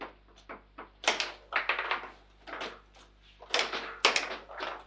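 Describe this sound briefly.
Table football in play: a run of sharp, irregular knocks and clacks as the ball is struck by the plastic men and bounces off the table walls and rods.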